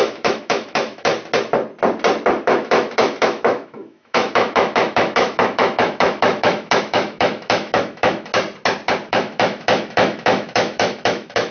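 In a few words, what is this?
hammer tapping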